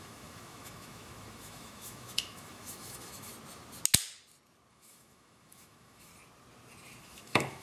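The plastic case halves of an MK808B Android mini PC stick snapping together with one sharp click a little past the middle, after a faint tick earlier. Near the end comes a second sharp knock as the stick is put down on the table.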